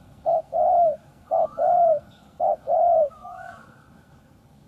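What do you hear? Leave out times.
Spotted dove cooing.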